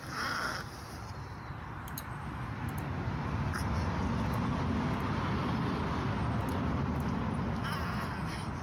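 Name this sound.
bird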